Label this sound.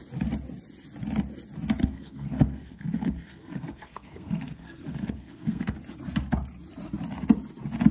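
horse chewing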